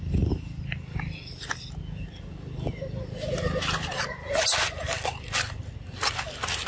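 Dry leaves crackling and rustling close to the microphone, with scattered sharp clicks and one loud click about four seconds in, as long-tailed macaques move about in the leaf litter.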